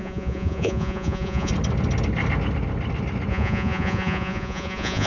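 Chevy 6.5L V8 diesel engine running steadily just after a hard cold start at about −5 degrees with no block heater, heard from inside the cab. A single sharp click about half a second in is the loudest sound.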